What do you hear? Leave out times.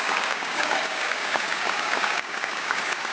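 A large arena crowd applauding and cheering: dense, sustained clapping.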